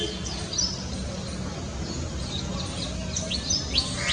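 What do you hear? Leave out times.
Small birds chirping.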